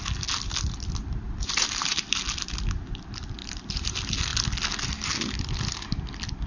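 Clear plastic bag crinkling and crackling on and off as a new 9-speed bicycle chain is squeezed and turned inside it.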